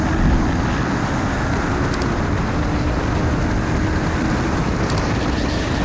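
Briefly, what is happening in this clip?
Onboard sound of a Kawasaki Ninja 400's parallel-twin engine running at steady cruising revs, buried in heavy wind rush on the microphone.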